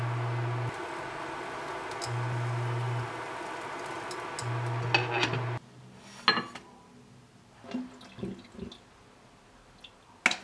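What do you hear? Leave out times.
Electric cooktop humming under a frying pan as a crepe cooks, its low drone cutting in and out several times.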